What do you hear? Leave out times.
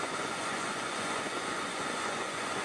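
Steady jet aircraft noise in flight: an even rushing hiss with faint steady whining tones.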